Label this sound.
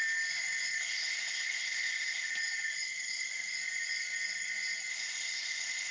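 insects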